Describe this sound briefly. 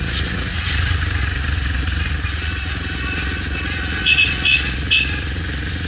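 Quad bike engine running steadily at cruising speed.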